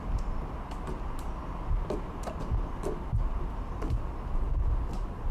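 Footsteps on a wooden boardwalk: irregular dull thuds with light clicks, one or two a second.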